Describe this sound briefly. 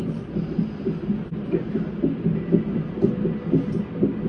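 Fetal heart monitor's Doppler speaker playing the unborn baby's heartbeat as a quick, even, whooshing pulse.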